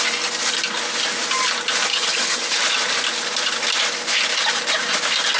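Labradorite palm stones clicking and clacking against each other on a table as they are slid about and counted, in quick irregular taps, with plastic packaging crinkling alongside.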